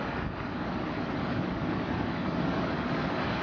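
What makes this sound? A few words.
truck engine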